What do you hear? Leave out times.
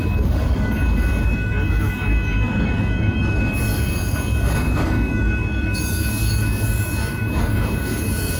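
Freight train of autorack cars rolling slowly past, a continuous low rumble with thin, steady high-pitched tones ringing over it.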